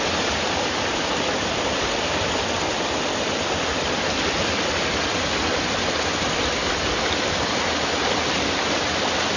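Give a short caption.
Mountain valley stream flowing, a steady even rush of water.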